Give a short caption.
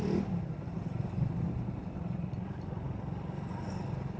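Motorcycle engine running steadily under way, with road and wind noise, heard from the rider's own bike.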